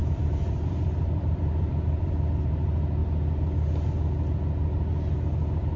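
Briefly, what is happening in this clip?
Tosa Kuroshio Railway 9640 series diesel railcar heard from inside the passenger cabin while running: a steady low drone from its diesel engine, with wheel-on-rail running noise.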